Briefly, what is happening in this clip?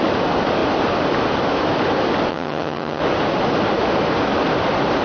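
Steady rush of river water flowing over rocks.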